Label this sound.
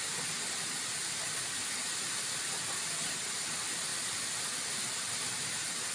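chicken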